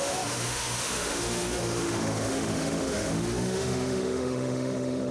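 Modified small-displacement drag motorcycle launching off the start line at full throttle, its engine running hard with the pitch wavering as it pulls away down the strip. The sound cuts off suddenly near the end.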